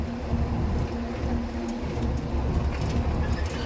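Truck engine running and road rumble, heard from inside the cab while driving, with a steady low hum.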